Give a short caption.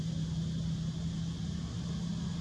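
A motor vehicle engine going by off-camera.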